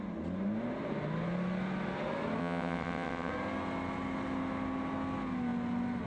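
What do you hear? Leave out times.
Engine of a six-wheel-drive off-road truck revved up and down again and again as it strains to climb out of a deep snow and mud rut. There are several short revs.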